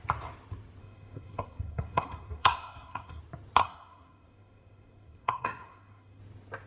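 Kitchen knife cutting a block of feta into cubes on a wooden cutting board: irregular sharp taps of the blade against the board, the loudest about two and a half seconds in.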